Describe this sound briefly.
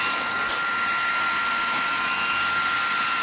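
Battery-powered BBQ fan blower running: a small electric motor and fan whining steadily, with air hissing through the stainless steel tube.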